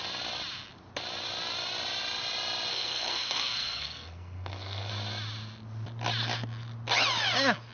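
Cordless drill run with no load in several bursts, its motor spinning up and winding down as the trigger is squeezed and let go.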